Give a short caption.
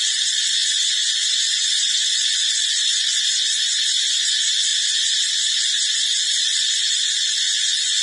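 A steady, high-pitched hiss that never changes, with no distinct sounds from the nursing puppies.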